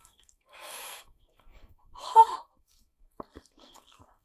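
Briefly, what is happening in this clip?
Close-miked chewing of a deep-fried mac and cheese ball, with soft crunches of the fried coating and small wet mouth clicks.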